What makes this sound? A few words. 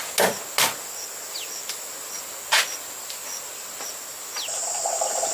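tapping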